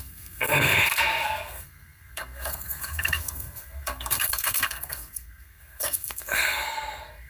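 Plastic wiring-harness connectors being pressed at their release tabs and pulled out of the back of a car radio: a run of sharp plastic clicks mixed with rustling and scraping of the plugs and wires, in several short spells.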